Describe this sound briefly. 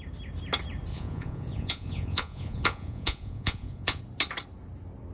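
Claw hammer striking a steel storm-drain grate and a metal bar wedged into it.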